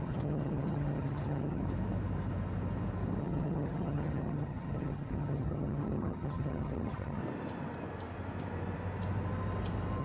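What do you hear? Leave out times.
EMD GP40-2 diesel locomotive's turbocharged 16-cylinder engine running steadily as the locomotive rolls slowly past.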